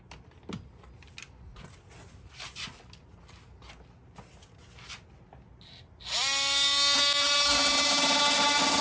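Oscillating multi-tool switched on about six seconds in. It rises briefly in pitch as it spins up, then holds a steady, loud whine. Before that there are only faint handling clicks and rustles.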